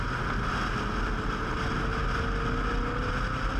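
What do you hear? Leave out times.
Motorcycle riding at road speed: engines running under a steady rush of wind on the microphone, with engine notes rising and falling in pitch now and then.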